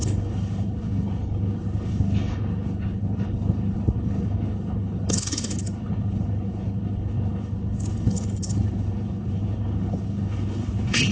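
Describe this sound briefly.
Metal spoon scraping and clinking against a metal roasting tray as roasted butternut squash wedges are tossed in honey.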